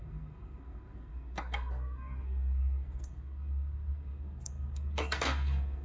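Hands handling strands of cotton yarn: soft rustles and a few light clicks, with a louder rustle of the yarn skein about four and a half seconds in, over a steady low rumble.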